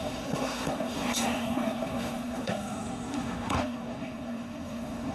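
Countertop toaster oven door being opened: a few light clicks and knocks, then one loud metal clunk about three and a half seconds in, over a steady low hum.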